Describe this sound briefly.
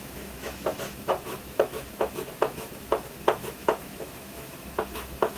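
Chalk tapping and scraping on a blackboard as block capital letters are written.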